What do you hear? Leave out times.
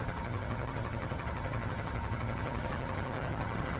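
Truck engine idling steadily.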